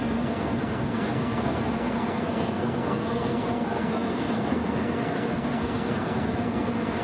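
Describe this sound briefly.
Freight train of enclosed autorack cars rolling steadily past: steel wheels running on the rails, with a steady hum under the rolling noise.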